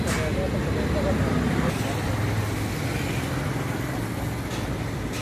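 Steady road traffic noise with indistinct voices in the background.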